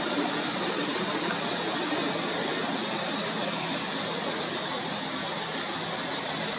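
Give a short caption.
Steady, even rushing hiss of outdoor forest ambience with no distinct events.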